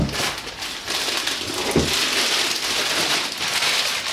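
Clear plastic wrapping rustling and crinkling as it is pulled off a sewing machine, with a soft knock just after the start and another about two seconds in.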